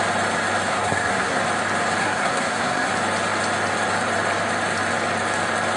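Soy-vinegar adobo sauce boiling vigorously in a pot, a steady dense bubbling and crackling, over a low steady hum. It cuts off near the end.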